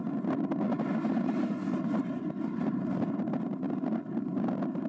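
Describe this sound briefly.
Steady low rumble of marine engines from ships moving through the harbour.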